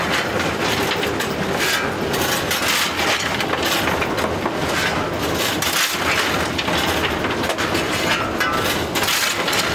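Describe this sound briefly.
Steam locomotive 423.0145 running, heard from inside its cab: a loud, steady mechanical rumble and clatter with many rapid knocks and rattles from the moving engine and wheels.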